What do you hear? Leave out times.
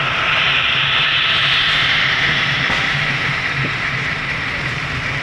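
HO scale model freight train, a diesel locomotive and its cars, rolling past on the track.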